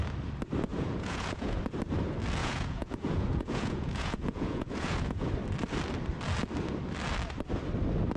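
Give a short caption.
Fireworks display: aerial shells launching and bursting in quick succession, with many sharp bangs, some overlapping, and crackling between them.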